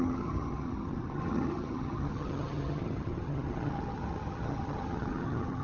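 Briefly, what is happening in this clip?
Single-cylinder Bajaj Pulsar NS200 and Yamaha R15 V3 motorcycle engines riding through a road tunnel, their exhaust note echoing off the walls. The revs rise and fall with throttle and gear changes.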